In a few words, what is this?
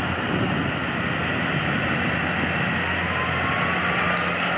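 tractor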